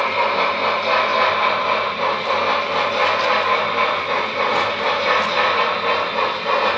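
Model train freight cars rolling along the track: a steady rolling rumble of metal wheels on rail, with faint scattered clicks.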